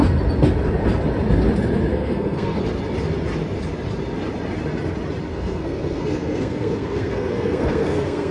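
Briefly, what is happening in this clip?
Goods train of loaded open-top freight wagons rolling past close by: steel wheels clattering over the rail joints in a continuous rumble.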